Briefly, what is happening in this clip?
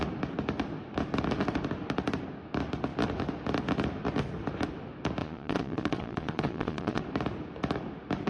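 A fireworks display firing a dense, continuous barrage of bursts and crackles, with many overlapping booms and no real pause.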